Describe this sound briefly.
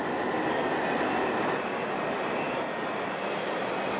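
Radio-controlled scale Komatsu D65PX bulldozer crawling over soil, its metal tracks and drive giving a steady, dense clattering rattle.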